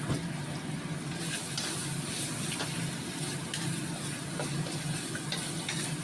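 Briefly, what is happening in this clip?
Chili spice paste sizzling in a metal wok while a wooden spatula stirs it, with frequent irregular clicks and scrapes of the spatula against the pan. The paste is being stir-fried until cooked.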